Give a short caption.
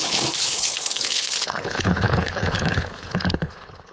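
Water jet from a pump showering down onto gravel, heard as a loud, steady hiss like heavy rain.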